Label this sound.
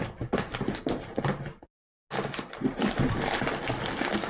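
zipper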